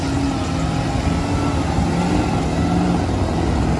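Lifted diesel pickup's engine running hard under throttle as it plows through a mud pit, a steady low engine drone that grows slightly louder.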